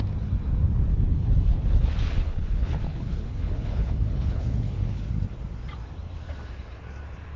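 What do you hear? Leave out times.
Cirrus SR22T's turbocharged six-cylinder engine and propeller droning at low power on final approach, over a steady low rumble. Its pitch sinks slowly as the plane comes in close.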